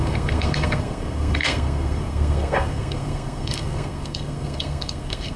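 Light clicks and taps of a small plastic propeller being handled and fitted onto a threaded M6 steel prop shaft, with one sharper tap about one and a half seconds in and a quick run of small clicks near the end. A faint steady low hum lies under it.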